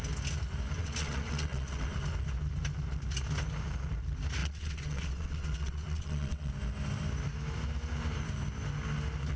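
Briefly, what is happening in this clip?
Volvo 940 Group H rally car heard from inside the cabin at stage speed, the engine running hard with its revs rising and falling through gear changes. Frequent knocks and rattles come from the car pounding over the rough gravel road.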